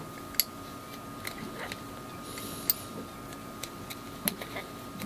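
A few sharp little metal clicks and ticks, three of them standing out, as a small threading tool from a tap and die set is worked by hand to repair the thread of the diesel's purge (bleed) screw. A faint steady hum runs underneath.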